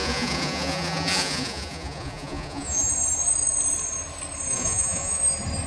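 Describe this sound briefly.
Garbage truck's diesel engine pulling away, its note rising a little as it gathers speed.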